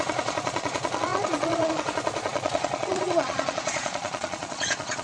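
Small engine idling nearby with a rapid, even putter, with a few faint gliding calls or voices over it.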